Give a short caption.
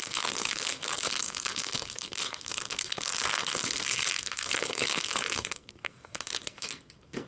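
Soap wrappers, plastic film and a cardboard soap box, crinkled and torn open by hand.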